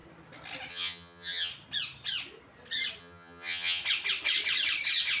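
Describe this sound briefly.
Green parakeet squawking: a few separate harsh calls.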